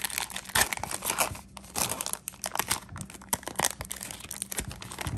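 Foil wrapper of a football trading-card pack being torn open and crinkled by hand, a dense run of crisp crinkles that stops near the end.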